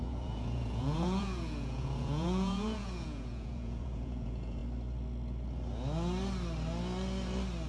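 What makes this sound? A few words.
chainsaw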